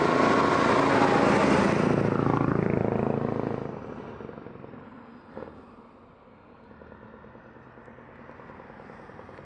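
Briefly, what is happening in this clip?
Heavy trucks' diesel engines driving past at close range.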